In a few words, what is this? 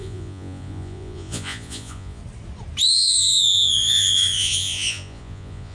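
child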